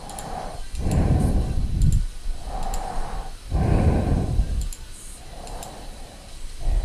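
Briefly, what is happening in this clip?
Slow breathing close to the microphone.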